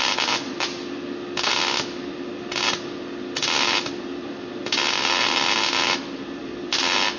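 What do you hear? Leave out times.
MIG welder crackling as a replacement gutter section of thin sheet steel is welded onto a car roof.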